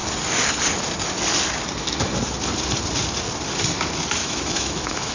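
Footsteps crunching and rustling through thin snow over dry leaves, with small irregular crackles and twig snaps.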